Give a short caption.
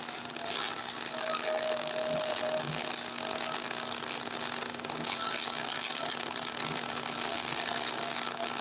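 MIG welder arc crackling and sputtering steadily as a bead is laid on a truck's Eaton rear axle housing, fixing a steel reinforcement plate to it. A steady low hum runs underneath.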